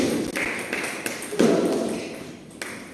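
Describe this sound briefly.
Celluloid-style table tennis ball in a rally.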